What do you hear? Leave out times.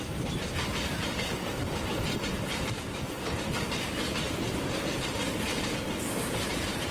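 KiwiRail diesel locomotive passing at the head of a coal train.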